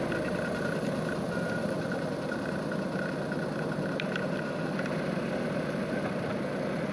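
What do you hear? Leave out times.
Toyota Raize's 1.0-litre turbocharged three-cylinder engine idling steadily just after start-up, heard from inside the cabin.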